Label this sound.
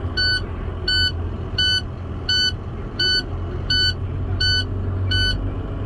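backup alarm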